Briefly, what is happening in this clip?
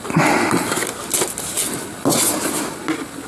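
Loose sheets of watercolour paper being handled and stacked on a tabletop: a series of light taps and knocks.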